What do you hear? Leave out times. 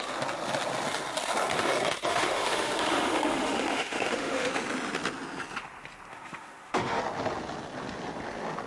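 Skateboard wheels rolling over pavement, a continuous rumble that swells and fades as the rider pushes and carves.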